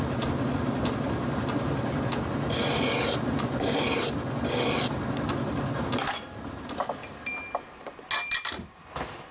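Metal lathe running as a small part is faced and squared up, with three short scraping hisses as the tool takes cuts about two to four seconds in. The lathe is switched off about six seconds in and winds down, followed by a few sharp clicks.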